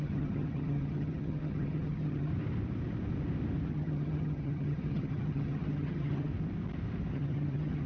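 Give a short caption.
Steady roar of a jet airliner climbing out, heard from the ground.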